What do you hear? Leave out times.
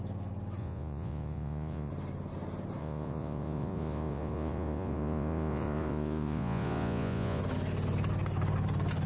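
The Briggs & Stratton Intek V-twin engine of a Husqvarna rider mower running steadily.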